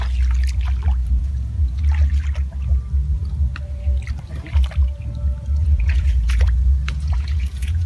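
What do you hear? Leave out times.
Feet wading and squelching through shallow muddy water, with scattered small splashes over a steady low rumble.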